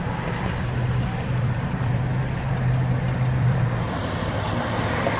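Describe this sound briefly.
Pickup trucks towing large horse trailers and other road traffic drive past one after another. With each pass-by, engine hum and tyre noise rise and fade, several times over.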